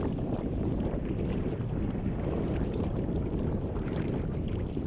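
Loud, steady wind rumbling against the microphone on open water.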